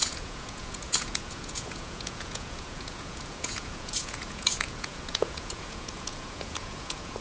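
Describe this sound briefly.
Cockatiel pecking and crunching pellet food from a plastic dish.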